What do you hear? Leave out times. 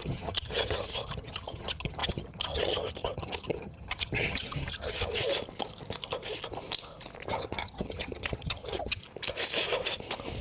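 A person chewing and biting steamed momos dipped in chutney: a steady stream of mouth clicks and smacks.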